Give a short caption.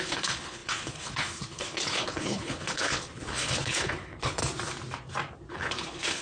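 Hand-painted paper crinkling and rustling as it is folded and pressed around a paper-wrapped gift box.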